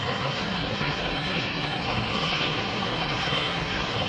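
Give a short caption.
A Boeing 777's two turbofan engines running at taxi power: a steady jet whine with a high tone over a low rumble.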